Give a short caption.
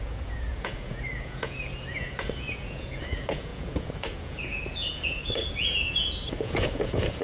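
Wooden poles and sticks being handled.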